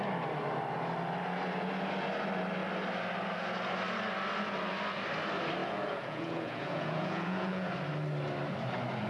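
Several folkrace cars racing, their engines revving up and down over one another.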